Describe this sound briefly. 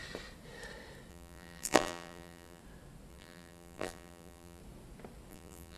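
A bearing grease packer being handled: a few light clicks and knocks.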